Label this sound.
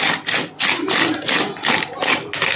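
plastic packet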